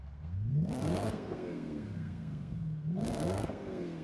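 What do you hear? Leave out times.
Audi S4 exhaust revved from idle in about ten sharp throttle blips, each rising quickly and dropping back to idle.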